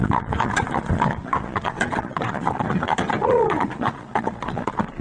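Hooves of a pair of Friesian horses clip-clopping on asphalt, drawing a carriage. A short rising-and-falling call is heard a little past the middle.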